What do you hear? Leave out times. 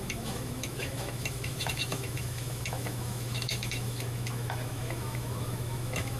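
Small metal clicks and taps of parts being handled as the piston is worked out of the Bosch GSH 11 E demolition hammer's gear housing.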